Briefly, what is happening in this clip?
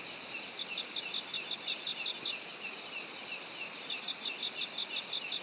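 Chorus of crickets and other insects.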